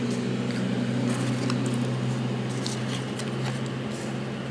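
Lenormand cards being picked up and turned face-up on a cloth-covered table: a few faint, light ticks and rustles over a steady low hum.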